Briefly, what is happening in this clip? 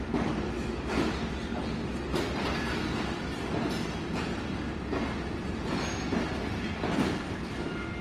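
A Pakistan Railways diesel locomotive hauling a departing express past the platform, its engine humming deep and steady.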